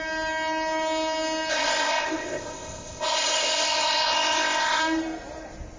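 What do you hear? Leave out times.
Horn of an approaching passenger train blowing three long blasts.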